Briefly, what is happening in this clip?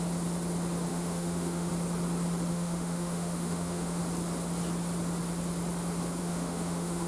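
Small passenger ferry's engine running steadily while under way, a constant low hum with a steady hiss of rushing water and wind over it.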